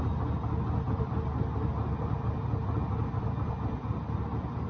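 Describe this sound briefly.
Hoover H-Wash 700 front-loading washing machine spinning its drum on a cottons 60° cycle, a steady low hum of motor and drum that holds unchanged throughout. The load is heavily over-sudsed.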